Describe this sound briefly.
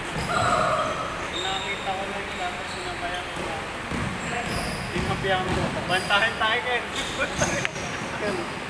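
A basketball bouncing on an indoor gym floor during a pickup game, as players dribble and run, with short high squeaks and players' shouts in the large hall.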